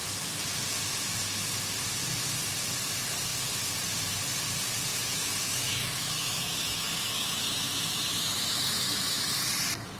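Sliced onions frying in cooking oil in an aluminium pot: a steady sizzle that turns sharper and brighter about six seconds in.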